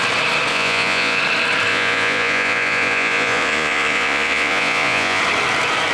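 O-gauge model freight train led by a Lionel Legacy C&O 2-8-2 Mikado steam locomotive running on three-rail track: a steady mechanical clatter and rumble of wheels and gear drive.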